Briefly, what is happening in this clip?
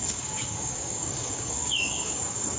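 Steady high-pitched drone of insects in the riverside vegetation, unbroken throughout, over a low steady hum, with a few short falling chirps.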